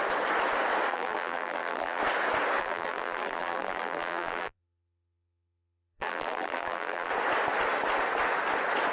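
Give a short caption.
A large audience applauding, many people clapping steadily and densely.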